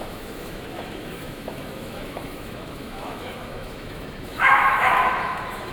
Vienna airport, arrival hall, ambience
Austria, November 2011